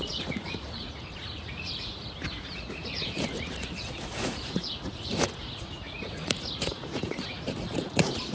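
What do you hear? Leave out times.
Outdoor nature ambience: birds chirping, many short high chirps, over a faint low background hush.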